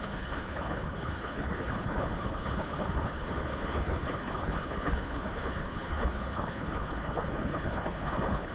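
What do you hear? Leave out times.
Steady rush of wind and water along a windsurf board under sail, with wind buffeting the microphone.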